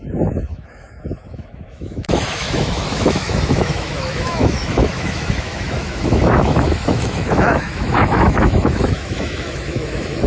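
Wind buffeting the microphone, starting abruptly about one and a half seconds in and surging in gusts, with brief indistinct voices.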